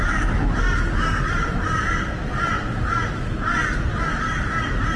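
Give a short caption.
Birds calling in a dense, continuous chorus of short repeated calls.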